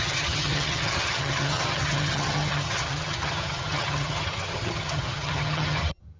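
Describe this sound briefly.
Chow mein noodles, chicken and vegetables sizzling in a hot wok as they are stir-fried with a spatula, over a low steady hum.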